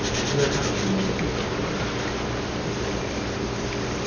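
Sandpaper rubbed by hand over the finish of a harp's pillar in quick, even back-and-forth scratching strokes, about eight a second, sanding off paint marks that sit on top of the finish. The strokes stop about a second in, leaving only faint handling sounds.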